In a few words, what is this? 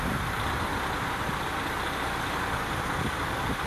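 vehicle engine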